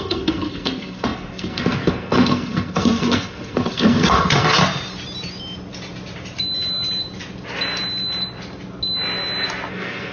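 The metal lid of an Instant Pot electric pressure cooker is set on the pot and twisted shut with clanks and scrapes. About six and a half seconds in, the cooker gives three long, evenly spaced high beeps: the signal that it has started its programmed pressure-cook cycle.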